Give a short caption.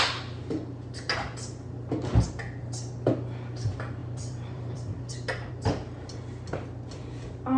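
Scattered knocks, clicks and clatter of kitchen handling over a steady low hum.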